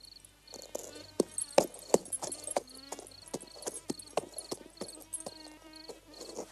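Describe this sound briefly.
Horse's hooves clopping and shifting on hard ground as the rider halts and dismounts.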